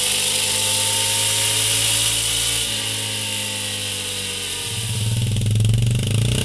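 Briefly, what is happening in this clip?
Suzuki Van Van 200's single-cylinder four-stroke engine running on a roller dyno through its stock silencer. It takes a few short revs.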